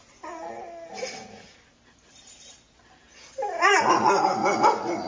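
A dog calling out in two bouts of wavering calls that bend up and down in pitch: a shorter one about half a second in, and a louder, longer one from about three and a half seconds in.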